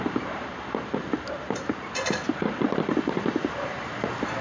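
Aerial fireworks bursting: a steady run of sharp bangs and crackling pops, coming in a quick string in the second half.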